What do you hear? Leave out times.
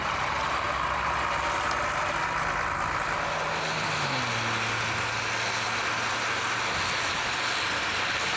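Ford tractor diesel engines working under load as they pull potato de-stoners, a steady engine note over broad machinery noise from the de-stoner.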